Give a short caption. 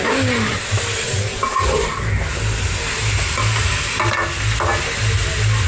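A metal spoon stirring and scraping aloo keema (minced meat with potatoes and tomatoes) as it fries in an aluminium pot, over a steady sizzle.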